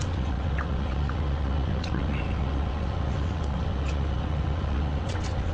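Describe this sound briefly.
A person chewing food with their mouth closed, with a few faint small clicks and crinkles from handling the food, over a steady low background hum.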